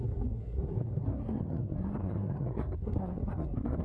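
Wind buffeting a small camera's microphone outdoors: a steady low rumbling noise, with a few brief knocks just before three seconds in.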